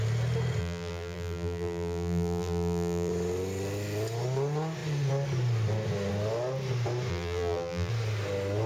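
Trial 4x4 prototype buggy's engine working under load as it climbs a steep, rooty forest slope: held at a steady note for about two seconds, then revved up and down several times.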